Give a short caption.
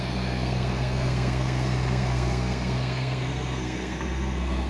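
JCB 16C-1 mini excavator's three-cylinder diesel engine running steadily under hydraulic load while it digs, its low note shifting as the work changes.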